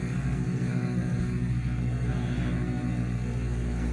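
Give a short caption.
A steady low engine hum whose pitch shifts slowly up and down.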